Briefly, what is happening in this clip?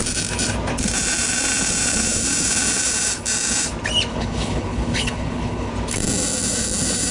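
Wire-feed welder arc crackling as it welds steel square tubing, in several long runs with short breaks between beads.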